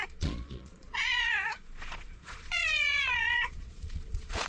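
A tabby-and-white stray cat meowing repeatedly: one call trailing off at the start, then two more meows, the second one longer.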